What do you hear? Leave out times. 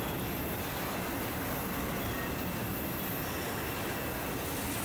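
Double-stack intermodal well cars rolling past at close range: a steady, loud rumble and rattle of steel wheels on the rails, with a faint high wheel squeal.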